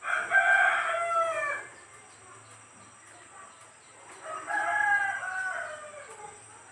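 A rooster crowing twice, each crow about a second and a half long and falling in pitch at the end; the second is a little fainter.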